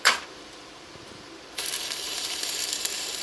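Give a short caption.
Stick (arc) welder tack-welding an exhaust pipe to its flange.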